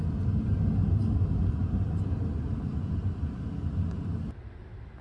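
Road noise of a moving car heard from inside: a steady low rumble that drops off sharply about four seconds in.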